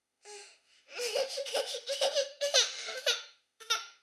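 A feverish one-year-old baby crying in short, broken bursts of high voice after a brief whimper about half a second in, with one more short cry near the end.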